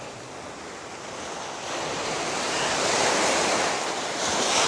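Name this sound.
ocean waves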